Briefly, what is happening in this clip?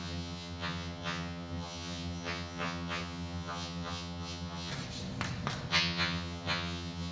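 Chalk writing on a blackboard, faint: a string of short taps and scrapes as each letter is stroked out.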